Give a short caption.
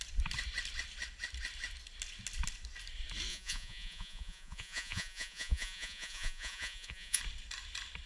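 Footsteps and rattling tactical kit as an airsoft player moves through grass, with scattered sharp clicks and low wind rumble on the helmet camera's microphone.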